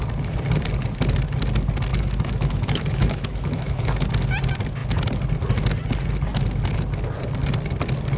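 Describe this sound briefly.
Road bike clattering over cobblestones: a dense, unbroken rattle of many small jolts with a low rumble underneath.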